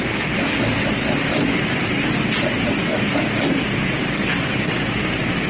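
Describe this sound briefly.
Steady mechanical noise of running machinery.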